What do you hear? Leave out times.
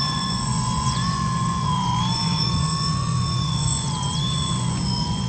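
Electric motor and propeller of a Shockflyer Edge profile-foam RC aerobatic plane in flight, a whine that rises and falls in pitch as the throttle changes during manoeuvres.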